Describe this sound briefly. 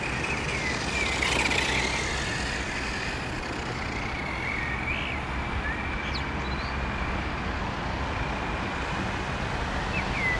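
Whine of a brushed-motor 1/10 short-course RC truck, rising and falling as it is throttled around, over a steady low rumble.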